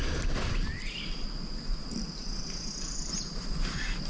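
Steady high-pitched insect trill, with two short rising whistles in the first second over a low rumble.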